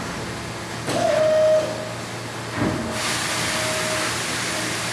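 Mazak CNC machining centre running a block in single-block mode: a short loud whine about a second in that carries on more faintly, a knock near three seconds, then a steady hiss that starts suddenly and keeps going.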